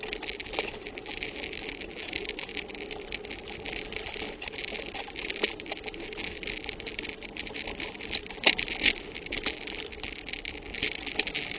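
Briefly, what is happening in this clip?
Bicycle riding over a bumpy forest trail: steady rolling and rushing noise, with scattered sharp rattles and knocks from the bike over bumps.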